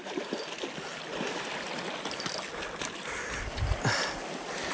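Steady wash of sea water swirling around the rocks, with a brief low thump about four seconds in.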